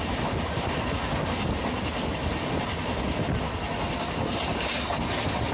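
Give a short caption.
Express train running along the track.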